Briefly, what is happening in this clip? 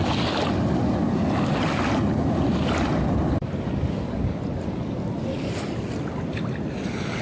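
Small sea waves washing over a shallow sandy shore, with wind on the microphone.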